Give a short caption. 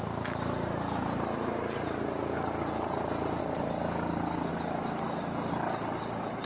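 A steady low hum.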